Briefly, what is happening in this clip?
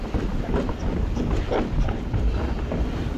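Enduro mountain bike descending a rough trail: tyres crunching over stones and roots, with chain and frame clattering in fast, irregular clicks. A low rumble of wind runs on the microphone throughout.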